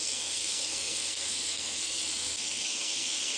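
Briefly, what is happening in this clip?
Meat-and-vegetable skewers sizzling on the grill plate of a Cadac Grillo Chef 2 gas grill, a steady even hiss.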